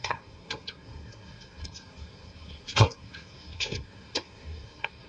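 Scattered light clicks and taps from handling the welding machine's small plastic cooling fan and its sheet-metal casing, the sharpest click about two and a half seconds in, over a faint steady low hum.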